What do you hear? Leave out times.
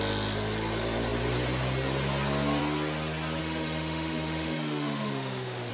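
Honda Vario 150 scooter's single-cylinder engine.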